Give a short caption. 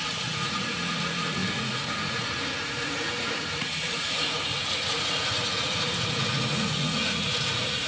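Steady mechanical running noise, like an engine or motor, holding an even level throughout.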